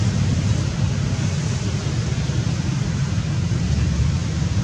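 Steady outdoor background noise: a constant low rumble with a fainter hiss above it, unchanging throughout.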